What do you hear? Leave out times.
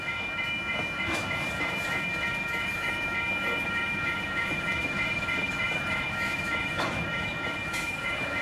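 Container freight wagons rolling past at speed, the wheels clattering over the rail joints with occasional sharp knocks, under a continuous rumble. Several steady high tones sound throughout, one of them pulsing, most likely the level crossing's warning bell ringing while the lights flash.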